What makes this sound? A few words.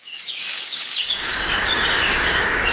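cow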